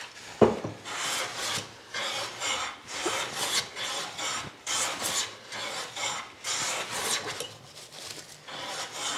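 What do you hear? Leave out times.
Steel hand plane shaving a wooden board.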